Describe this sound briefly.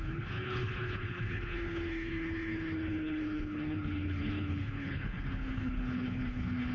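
BMW S1000RR's inline-four engine through a full Akrapovic titanium exhaust, ridden hard on track: the pitch climbs under acceleration and sinks into corners, with several sudden jumps in pitch at gear changes.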